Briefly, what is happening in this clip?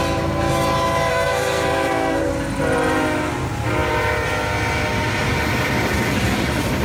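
Freight locomotive's air horn sounding a steady chord as a loaded coal train passes close by.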